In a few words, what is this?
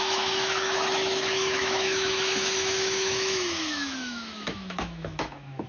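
vacuum cleaner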